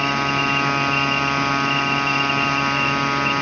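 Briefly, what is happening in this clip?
Homemade turbojet engine running steadily with a high, many-toned whine over a rushing roar.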